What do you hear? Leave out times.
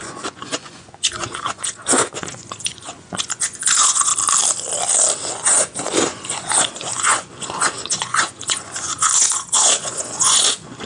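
Close-miked eating sounds.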